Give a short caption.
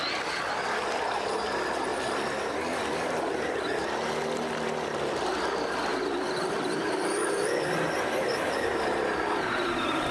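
A battery-powered 6x6 RC truck's electric motor and drivetrain whining, the pitch rising and falling with the throttle, as it plows through deep muddy water with splashing and churning.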